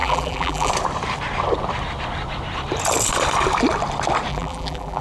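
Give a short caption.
A hooked bass thrashing and splashing at the water's surface while being reeled in on a baitcasting reel.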